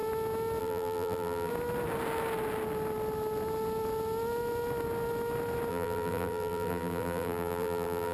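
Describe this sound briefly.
Brushless motors and propellers of an ImmersionRC Vortex racing quadcopter in flight, heard from on board: a loud, steady whine with a hiss of rushing air, its pitch dipping and rising slightly as the throttle changes.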